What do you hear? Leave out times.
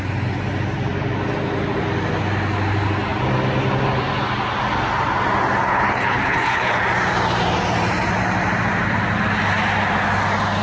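Road traffic from a nearby road: vehicles passing, the noise swelling and fading several times over a steady low hum.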